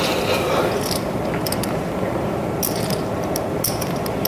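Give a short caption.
Poker chips clicking together as a player handles a stack at the table: a run of short, sharp, irregular clicks over a faint steady room hum.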